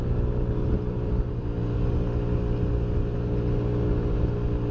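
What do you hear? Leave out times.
2022 Honda Ruckus scooter's 49 cc four-stroke single-cylinder engine running at a steady cruise while riding, a constant drone with little change in pitch, over road and wind noise.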